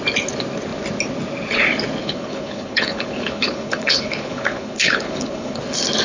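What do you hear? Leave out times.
Close-miked chewing and wet mouth sounds of a person eating, with frequent short sharp clicks.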